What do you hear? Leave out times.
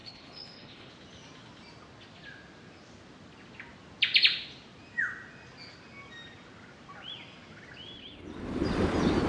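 Small birds chirping and calling over a steady rushing background.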